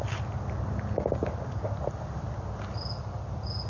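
Steady low rumble with a quick cluster of three sharp clicks about a second in, then three short, high, evenly spaced chirps near the end, typical of a cricket.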